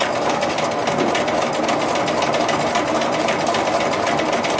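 Bernina sewing machine running steadily, its needle going up and down in rapid strokes as it free-motion quilts through a quilt sandwich.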